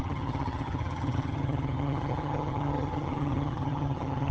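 Motorcycle engine running steadily at low revs as the bike rolls slowly up to a stop, with faint voices in the background.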